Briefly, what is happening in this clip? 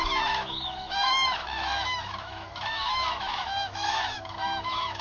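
A flock of common cranes calling in flight: many birds' honking calls overlapping, one after another, in a dense chorus.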